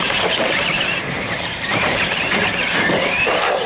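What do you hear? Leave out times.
Radio-controlled monster trucks racing, their electric motors and geartrains whining and gliding up and down in pitch as they speed up and slow down, with several sharp knocks as the trucks hit the ramps and the concrete.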